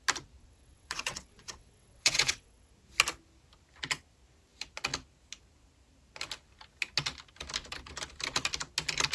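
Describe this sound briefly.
Typing on a computer keyboard, a quick patter of key clicks.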